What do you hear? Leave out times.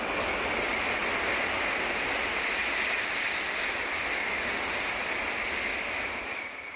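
Shinkansen bullet train passing close by at high speed, a loud rushing of air and wheels on rail.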